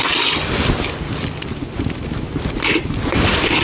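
A frying pan set down on a metal wire grill grate over a wood campfire: a short clatter near the start, followed by scattered crackles and small clicks from the fire.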